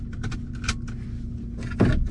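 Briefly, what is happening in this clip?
Car interior: a seat belt pulled across and buckled, with a string of small clicks and rattles, over the car's steady low hum. Later come a couple of thumps and two short swishes.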